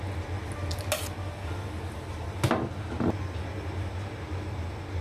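A metal spoon clinking and scraping against ceramic plates a few times while thick porridge is spooned out, over a steady low hum.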